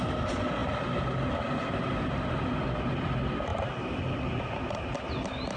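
Taiwan Railways EMU800 electric commuter train pulling away: a steady low rumble of its running gear, with its motor whine fading in the first second. Several sharp clicks come in the last two seconds.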